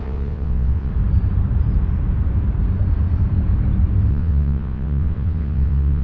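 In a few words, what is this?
boat engine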